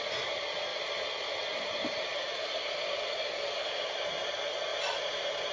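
Sony ICF-2001D shortwave receiver giving out a steady static hiss through its speaker. The hiss drops out for an instant near the end.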